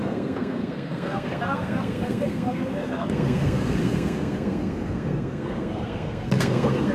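Intamin Hot Racer steel roller coaster train rolling along its track past the listener, a steady low rush of wheels on steel, with riders' voices shouting over it. A sharp click comes near the end.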